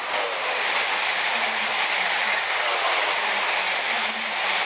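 Passenger train passing close by: a loud, steady rush of wheels on rail that swells in the first half-second and holds.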